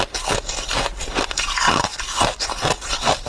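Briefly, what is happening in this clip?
Ice being crunched and chewed up close through a clip-on microphone.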